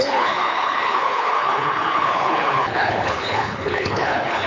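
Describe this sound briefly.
Indoor basketball game: a ball dribbling and bouncing on a hardwood gym floor, with shouting voices from fans and players throughout and a few held calls or squeaks, echoing in the gym.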